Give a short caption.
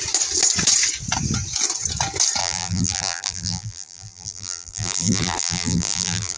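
Steel plate armour clanking and longswords clashing during an armoured sword fight: a rapid, irregular run of sharp metallic clinks and strikes, broken by a couple of short lulls.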